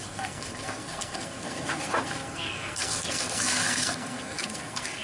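Hands squishing and rubbing raw shrimp in a bowl with small wet clicks. About three seconds in, water is poured into the bowl for just over a second, then splashes as the shrimp are washed.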